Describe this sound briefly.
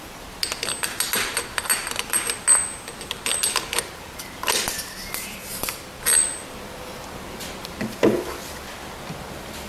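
Small steel parts of a Kitagawa B206 power chuck clinking together as they are fitted by hand: a quick, irregular run of sharp metallic clicks, some with a faint ring.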